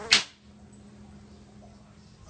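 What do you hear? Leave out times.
A fly buzzing, its pitch wavering as it moves.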